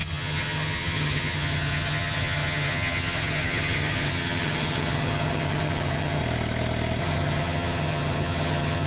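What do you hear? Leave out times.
Suzuki GSX-R750's inline-four engine idling steadily through its stock exhaust.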